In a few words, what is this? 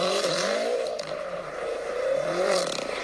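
car engine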